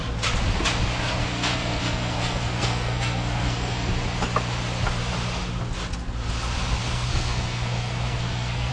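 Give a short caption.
Concrete pump truck running steadily, with irregular surges and knocks as concrete is pushed through the hose into a footer trench.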